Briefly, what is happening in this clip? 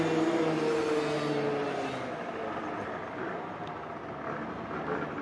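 Helicopter flying over.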